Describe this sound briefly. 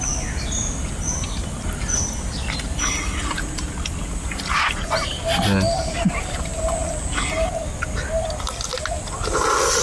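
People eating rice and fish by hand: scattered wet clicks, lip smacks and a short slurp as fish is sucked and chewed, with the louder smacks in clusters. Birds call faintly in the background.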